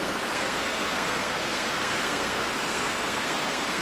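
Steady, even hiss of outdoor background noise, with a few faint, short, high falling chirps now and then.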